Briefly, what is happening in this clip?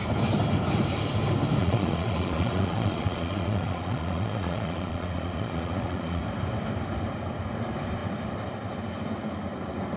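Electric passenger train running on the rails and moving away along a curve.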